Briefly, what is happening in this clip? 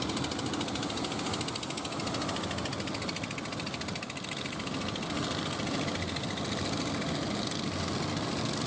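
Fishing boat engines running steadily with a rapid knocking beat, over the wash of waves.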